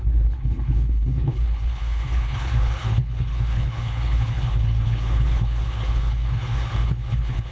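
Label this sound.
wind noise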